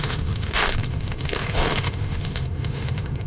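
Wrapper of a trading card pack being torn open and crinkled by hand: a few short, faint rips and rustles, the loudest about half a second in.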